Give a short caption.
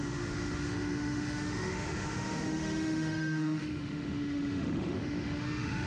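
Yamaha 500cc two-stroke Grand Prix racing motorcycle engine at high revs, ridden on track. Its pitch climbs under acceleration and drops back again and again.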